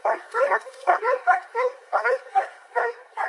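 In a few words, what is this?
dog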